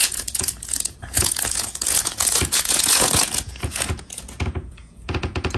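Foil wrapper of a trading-card pack being torn open and crinkled by hand, dense crackling for about three and a half seconds, then fainter, sparser crackles as the pack is handled.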